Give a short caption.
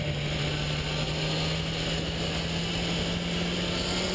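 2008 Kawasaki ZX-10R's inline-four engine running at speed on track, heard from the bike with heavy wind rush over the microphone.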